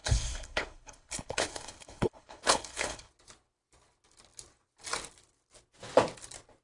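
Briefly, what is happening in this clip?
Plastic wrapping and foil trading-card packs being torn open and crinkled by hand, in irregular rustles and sharp snaps with short pauses, along with the light handling of card boxes and cards.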